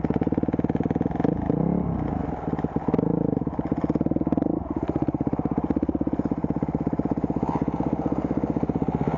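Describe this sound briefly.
Off-road motorcycle engine running under changing throttle.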